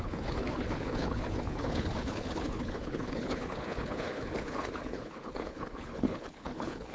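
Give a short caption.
Mountain bike riding over a rough trail: a steady rushing noise of tyres and air, broken by frequent short rattles and knocks from the bike.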